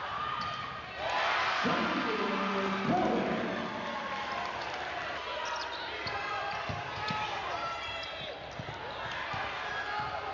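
Indoor basketball game in play: voices shouting across the gym, loudest about two seconds in, with a basketball bouncing on the hardwood court and sneakers squeaking.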